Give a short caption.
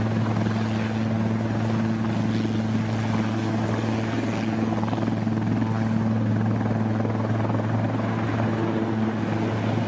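Air-ambulance helicopter hovering low and close, its rotor and engines running steadily: a deep, even hum under a loud rush of noise.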